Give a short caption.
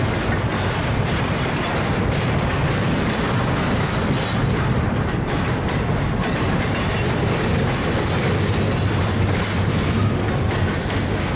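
Double-stack intermodal well cars of a freight train rolling past: a steady rumble of steel wheels on rail with irregular clicks over the rail joints.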